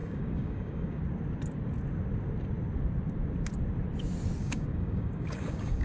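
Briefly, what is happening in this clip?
A steady low rumble.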